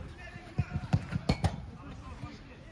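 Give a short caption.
Footballs being kicked and struck on an artificial-turf pitch: sharp thuds at irregular intervals.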